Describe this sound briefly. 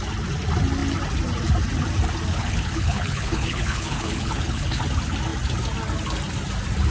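Water from a garden fountain trickling steadily over a pile of stacked rocks.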